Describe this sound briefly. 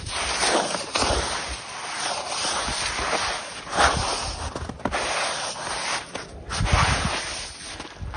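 Footsteps in wet, thawing snow and slush over matted grass.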